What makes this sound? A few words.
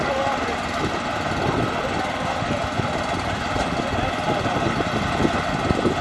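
engine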